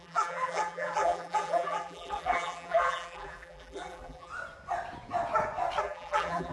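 Dog barking and yipping in a quick run of short calls.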